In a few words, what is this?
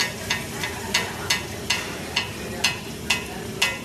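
cooking utensils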